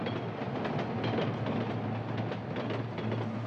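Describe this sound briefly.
Subway train running past at speed: a loud rumble with rapid clacking of wheels over rail joints.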